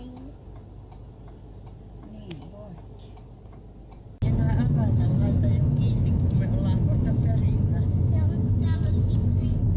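Car cabin noise while driving: a quiet low hum at first, then a sudden jump about four and a half seconds in to a much louder, steady low rumble of engine and tyres on the road.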